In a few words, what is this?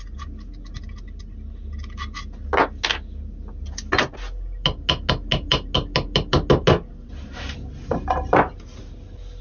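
power tool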